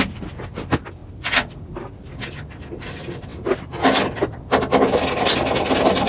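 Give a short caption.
Power drill boring holes through the Model A roadster's steel door sill and body.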